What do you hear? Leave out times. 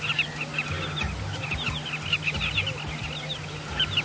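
A flock of carmine bee-eaters calling.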